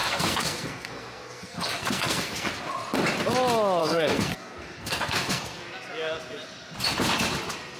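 Several irregular thuds of gymnasts bouncing on a trampoline bed and landing on a foam crash pad. About three and a half seconds in, a person gives a long shout that rises and then falls in pitch.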